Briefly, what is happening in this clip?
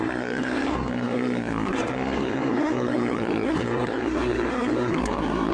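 Dirt bike engine running under way, its pitch rising and falling over and over as the throttle is opened and closed.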